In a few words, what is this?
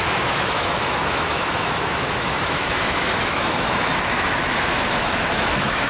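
jet engine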